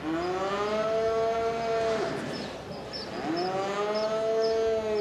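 A cow mooing twice: two long calls, each rising in pitch and then held, about a second apart.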